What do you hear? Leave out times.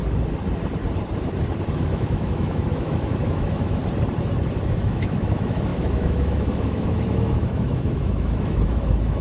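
Heavy truck's engine running as it drives, heard from inside the cab, with steady road and rain noise.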